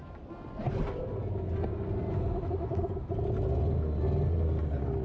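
Hangkai 15 hp outboard motor opened up from idle about a second in, the level jumping, then running steadily at higher revs.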